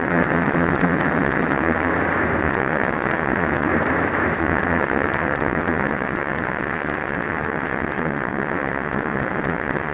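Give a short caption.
Wind rush and propeller noise from the Old Fogey RC plane in flight, picked up by the small onboard Syma X5C camera microphone.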